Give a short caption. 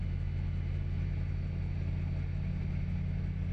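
Small aircraft engine running steadily in flight, heard on board: a loud, even drone that holds one pitch throughout.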